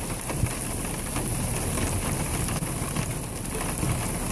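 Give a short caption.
Hail and rain falling on wet sandy ground: a dense hiss of many small ticks.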